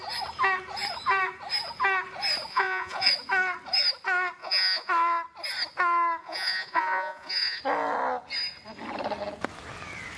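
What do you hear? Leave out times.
A donkey braying: a long run of quick, rasping hee-haw notes that slow and fall in pitch.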